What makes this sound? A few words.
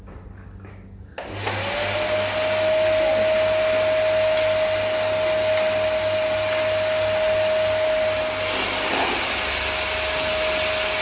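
vacuum cleaner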